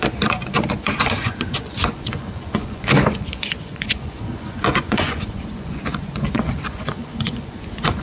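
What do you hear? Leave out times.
Scattered sharp clicks and taps of a plastic USB pen drive being handled and knocked against a laptop's casing while it is fitted into a USB port.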